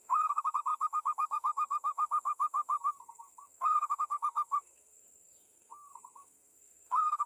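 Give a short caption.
Zebra dove (perkutut) calling.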